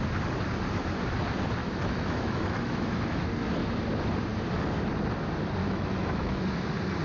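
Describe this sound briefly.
Snowmobile engine running under way: a steady engine drone over loud rushing noise.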